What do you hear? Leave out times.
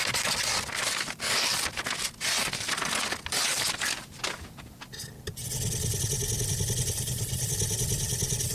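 Sharpening stone on the guide rod of a Sytools Beast clamp sharpener scraping along a kitchen knife's edge in rapid rasping strokes.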